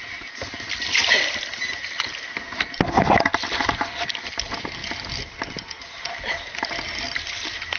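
Spinning reel being cranked while fighting a hooked fish from a kayak, with water splashing and scattered clicks and knocks. A sharp knock about two and a half seconds in is followed by a brief burst of splashing.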